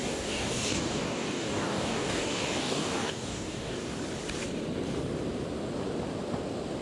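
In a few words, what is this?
ocean surf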